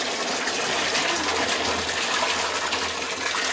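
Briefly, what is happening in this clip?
Water pouring from a plastic jerrycan into a plastic drum: a few knocks.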